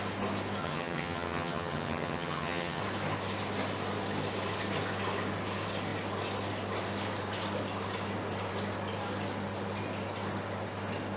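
Rinse water draining from a soft-serve ice cream machine's dispensing nozzles into a plastic jug, a steady flow, over a steady low hum from the machine running its clean cycle. The water is being flushed out of the freezing cylinders through the draw valves after the first-time wash.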